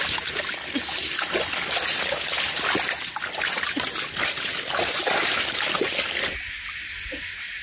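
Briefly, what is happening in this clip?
Wet mud and muddy water squelching, sloshing and splashing as a wooden plow drawn by a water buffalo cuts through a flooded rice paddy, with irregular sucking clicks from the mud.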